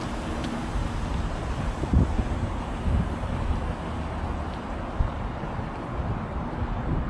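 Wind buffeting the camera's microphone outdoors, a steady low rumble, with two brief low thuds a couple of seconds apart.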